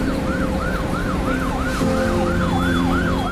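Emergency-vehicle siren in a fast yelp, its pitch rising and falling about three times a second, over a steady low rumble. It cuts off suddenly at the end.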